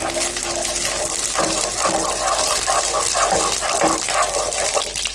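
Fennel seeds sizzling in hot sesame oil in a pan, stirred with a wooden spatula.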